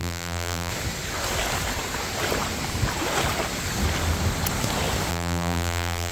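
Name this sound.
wind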